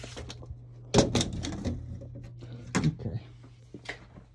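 Irregular sharp clicks and knocks of something being handled, the loudest about a second in, with a brief rustle at the start, over a steady low hum.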